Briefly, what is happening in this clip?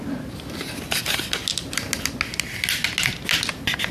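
Close-up ASMR tool sounds: a rapid run of sharp clicks and scrapes from small tools handled right at the microphone.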